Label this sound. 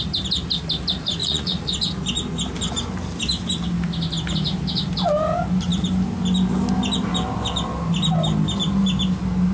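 duckling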